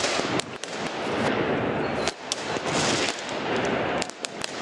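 Noise of a stadium crowd on the pitch, with firecrackers going off again and again as sharp bangs.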